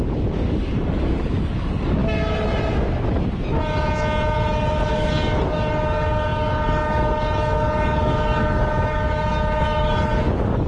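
Train's multi-tone air horn sounding over the rumble of the moving train and wind at the window: a short blast about two seconds in, then a long blast of about seven seconds that stops near the end.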